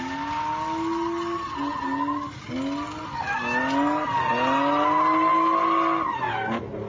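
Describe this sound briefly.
Drift car's engine revving hard as it slides through a corner, its pitch rising and falling in several quick sweeps.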